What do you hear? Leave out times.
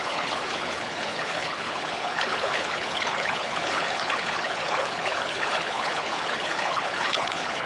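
Running water flowing steadily, a continuous fine rushing and trickling.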